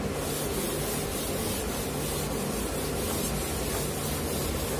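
Whiteboard eraser wiping a whiteboard clean, a steady dry rubbing hiss.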